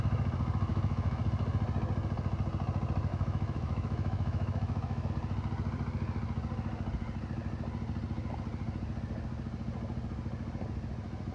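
Two-wheel power tiller's single-cylinder diesel engine chugging steadily under load, slowly fading as the machine moves away. Its cage wheels churn through flooded paddy mud and water.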